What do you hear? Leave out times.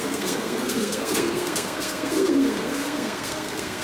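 Several Buchón Gaditano pouter pigeons cooing, low rolling coos repeated and overlapping.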